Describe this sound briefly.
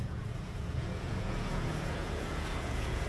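Steady low rumble of road traffic passing close by.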